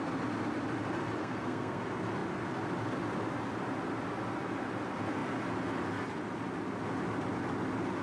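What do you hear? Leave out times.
Steady cabin noise of an Airbus A319 airliner in cruise flight, an even rushing sound with a low hum underneath.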